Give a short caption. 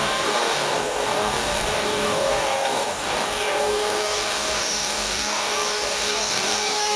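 Hyundai KV2000 vertical machining centre milling metal: the spindle and cutter run steadily, giving a whine of several steady pitches over a rushing cutting noise.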